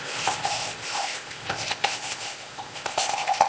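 Focusing helicoid of a Leica Hektor lens being turned by hand, giving a faint light rubbing with scattered small ticks. The focus runs quietly.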